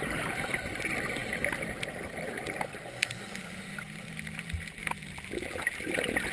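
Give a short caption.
Scuba diver breathing through a regulator underwater.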